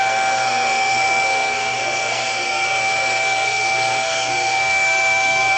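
A steady hum with thin, high whining tones, unchanging in pitch or level throughout.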